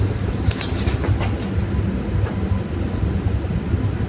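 A dog's metal chain collar jangles briefly about a second in as the dog rolls over.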